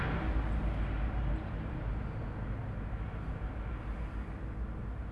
At the main through street in the morning time. The sound of a big tractor passing by.
Tandel, Veianerstrooss, Traktor
Auf der Hauptstraße am Morgen. Das Geräusch von einem großen Traktor, der vorbeifährt.
Tandel, Veianerstrooss, tracteur
Le matin, dans la grande rue traversante. Le bruit d’un gros tracteur qui passe.